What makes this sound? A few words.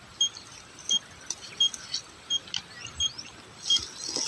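ticking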